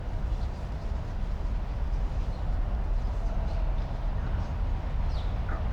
Schinkestraße, Berlin - playground ambience
playground Schinkestr. ambience in pandemic lockdown
(Sony PCM D50, AOM5024)
Berlin, Germany, 28 December 2020, 10:55